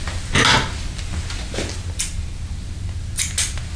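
Scissors snipping: a few short faint cuts, two of them close together near the end.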